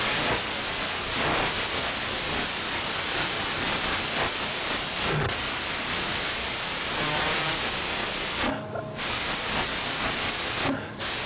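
Loud, steady hissing static noise on the audio, cutting out briefly twice near the end.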